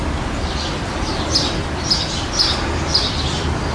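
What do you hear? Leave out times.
Small birds chirping in quick runs of short, high chirps that recur throughout, over a steady low rumble.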